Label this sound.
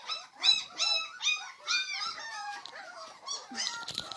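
puppy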